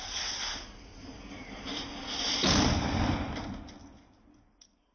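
A steady hiss, then a single loud bang about two and a half seconds in, dying away over a second or so: a Diwali firecracker exploding inside a plastic container and tearing it open.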